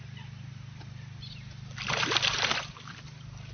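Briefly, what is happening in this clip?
Pondside ambience.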